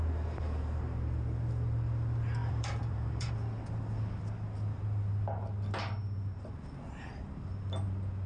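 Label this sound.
truck engine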